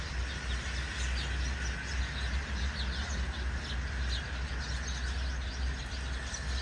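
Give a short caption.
Outdoor ambience: a steady low rumble with an even background hiss, and faint bird chirps scattered through it.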